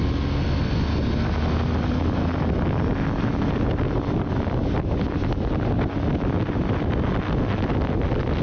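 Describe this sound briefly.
Adventure motorcycle engine running steadily at road speed, with heavy wind rushing over the camera microphone.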